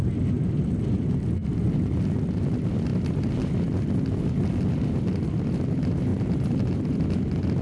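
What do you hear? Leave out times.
Airbus A330-200 take-off roll heard from inside the cabin: the jet engines at take-off thrust and the runway rumble make a loud, steady, deep noise as the airliner accelerates.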